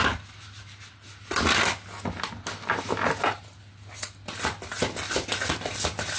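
A large deck of tarot cards being shuffled by hand, the cards slapping and flicking against each other: a loudest burst about one and a half seconds in, then a run of quick flicks toward the end.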